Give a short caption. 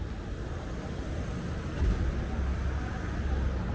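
City street traffic: a steady low engine rumble that swells as a vehicle passes.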